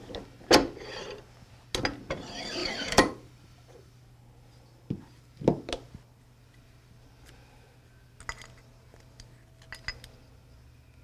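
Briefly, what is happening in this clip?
Metal clanks and a clatter as the air motor's rotor is pressed out of its rear plate on a hand-operated arbor press.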